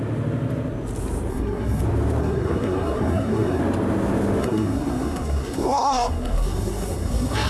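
Loaded truck's diesel engine at full throttle, labouring up a steep mountain grade at about 25 km/h: a steady low drone heard inside the cab. A person's brief voice sound comes twice in the second half.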